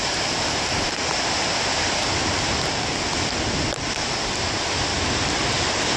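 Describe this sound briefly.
Heavy storm surf breaking and washing over a rocky shore: a steady rush of churning water. A few light clicks sit on top.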